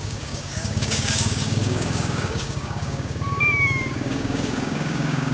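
Steady low drone of an engine running, with a brief high whistled call about three and a half seconds in.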